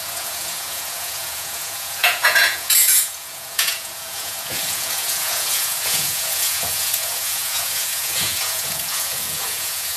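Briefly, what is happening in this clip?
Onion, garlic and ginger masala paste frying with a steady sizzle in a stainless-steel kadai, stirred with a steel spatula that scrapes and clinks against the pan.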